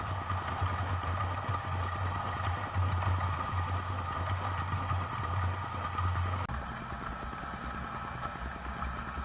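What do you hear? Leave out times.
Milwaukee Road Hiawatha model passenger train running on the layout track.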